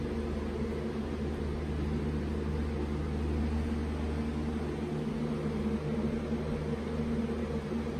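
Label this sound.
puppy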